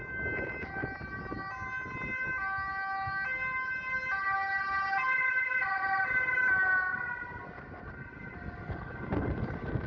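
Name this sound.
ambulance siren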